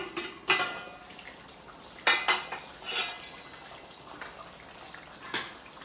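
Hammered aluminium plate lid taken off a large aluminium cooking pot and set down on the gas hob: a few metallic clinks, knocks and scrapes spread over several seconds, the loudest about two seconds in.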